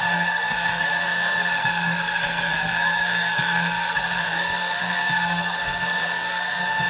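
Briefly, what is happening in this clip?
Electric motor attachment on a stainless-steel pasta machine driving the rollers as a sheet of egg-noodle dough feeds through.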